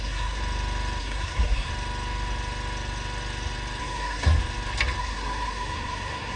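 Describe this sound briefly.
Honda GX690 V-twin engine running steadily on a homemade hydraulic log splitter, with a steady whine over a low rumble. A few sharp knocks and cracks of wood being split and handled.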